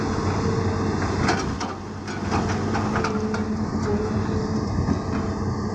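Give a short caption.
Hitachi Zaxis 200 hydraulic excavator's diesel engine running steadily under load while it digs, with a few short knocks as the bucket works the soil.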